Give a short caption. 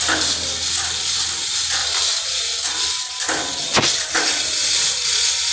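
Steel-frame construction work sounds: a steady crackling hiss over a faint low hum.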